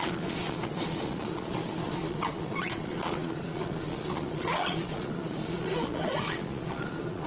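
Balloon being wiped off by hand: a few scattered short rubbery squeaks and rubs, some rising in pitch, the loudest about four and a half seconds in.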